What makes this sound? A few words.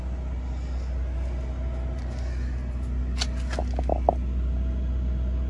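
rumble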